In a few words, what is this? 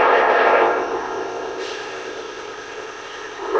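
train horn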